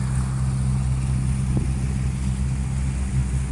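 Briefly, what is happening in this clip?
A boat's engine running steadily underway, a low even drone heard from on board.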